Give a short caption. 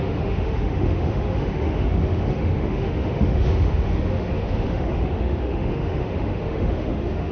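A moving A-train subway car running on the tracks, heard from inside the car.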